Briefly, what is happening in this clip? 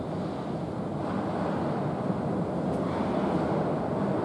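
Keihan 2600-series train approaching through the tunnel: a steady rumble of wheels on rail that grows gradually louder as it nears the platform.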